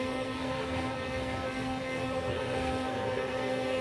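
Motorized Nerf Ultra Amp blaster with its flywheels spun up, an intense whirring held at a steady pitch.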